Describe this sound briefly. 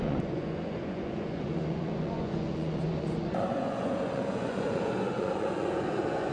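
Jet airliner engines running loudly close by, a steady roar with held tones.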